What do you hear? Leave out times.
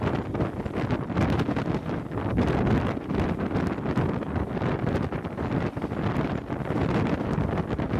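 Wind buffeting the microphone held out of the window of a moving steam-hauled passenger train, over the train's running noise on the rails.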